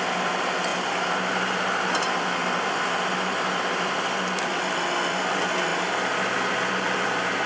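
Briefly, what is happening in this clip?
Kubota MX5100 tractor's diesel engine running steadily while it powers the BH92 backhoe's hydraulics, lowering the stabilizer legs and starting to dig.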